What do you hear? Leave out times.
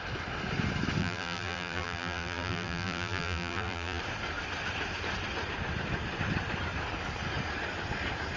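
Steam-hauled passenger train running past at a distance, its wheels clicking steadily over the rail joints, with wind gusting on the microphone.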